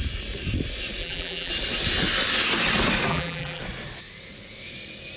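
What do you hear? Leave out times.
Axial SCX10 III RC crawler, with a Hobbywing AXE 550 brushless motor, driving through tall grass, its tyres and body brushing through the grass.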